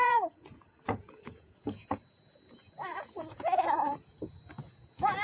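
A child's high-pitched wordless squeal lasting about a second. Shorter cries follow around three and a half seconds in and again near the end, with light footsteps tapping on wooden boardwalk planks between them.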